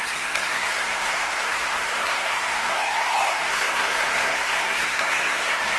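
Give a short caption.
A theatre audience applauding steadily and at length after a joke, a dense crowd of many hands clapping.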